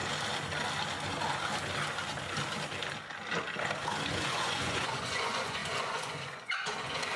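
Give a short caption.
Hand-cranked rotary drum grater grinding nuts into a bowl: a continuous rasping whir as the handle turns, with a few brief breaks in the cranking.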